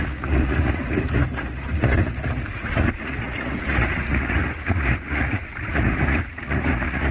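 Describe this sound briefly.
Water rushing and splashing right against a surfboard-mounted action camera as it rides a wave, with heavy wind buffeting on the microphone.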